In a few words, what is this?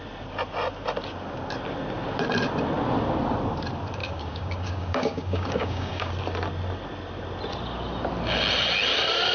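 electric drill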